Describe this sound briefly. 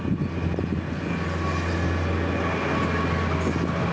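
A double-deck passenger train running past close by, its wheels clicking over the rail joints.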